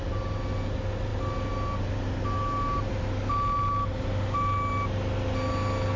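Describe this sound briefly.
Heavy diesel engines of a dump truck and an asphalt paver running steadily while asphalt is tipped into the paver.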